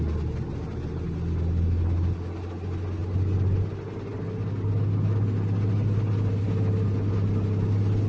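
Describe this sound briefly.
Isuzu self-loader truck's diesel engine heard from inside the cab while driving, a steady low drone whose pitch shifts a few times.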